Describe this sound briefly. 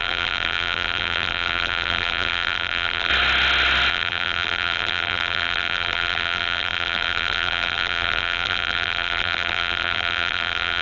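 Multiplex Funcopter RC helicopter's electric motor and rotor running steadily in flight, a continuous whine with a couple of held tones over a low hum.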